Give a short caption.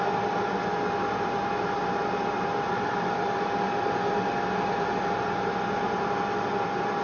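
Rework station's hot-air heater and blower running steadily with a constant whine, heating the board through its profile to melt the solder. Short clicks come now and then over it.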